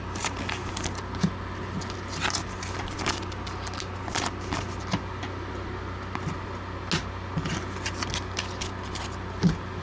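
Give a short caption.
Trading cards being handled and flipped through by hand: irregular small clicks and snaps of card stock, a few sharper ones standing out, over a steady low hum.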